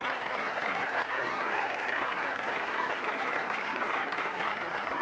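Crowd applause, starting abruptly a moment in after a brief silence and keeping up a dense, steady clapping.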